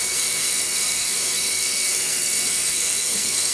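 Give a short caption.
Steady machine-shop machinery noise: a continuous whine with several steady high tones over a hiss, with no breaks.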